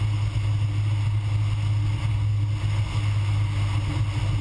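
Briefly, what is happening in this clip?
Cessna 150M's four-cylinder Continental O-200 engine and propeller running throttled back for landing, mixed with heavy rushing airflow over the wing-mounted camera.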